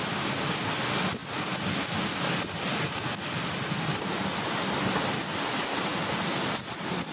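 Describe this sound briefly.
Strong thunderstorm wind blowing in gusts and buffeting the microphone.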